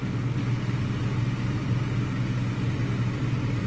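Steady low machine hum with a constant airy noise over it.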